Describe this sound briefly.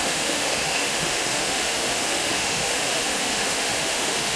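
Water spilling over a small weir and splashing into the pool below: a steady, even rush.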